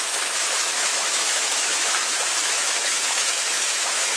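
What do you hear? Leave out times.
Steady rushing and splashing of churned water at the surface of a koi pond, an even hiss with no single splashes standing out.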